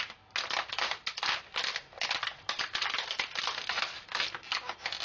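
Empty plastic bottle being squeezed flat by hand, its walls crackling and crinkling in a rapid run of irregular crackles as the air is pressed out.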